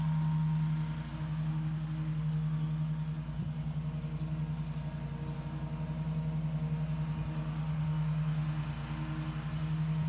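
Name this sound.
ride-on mower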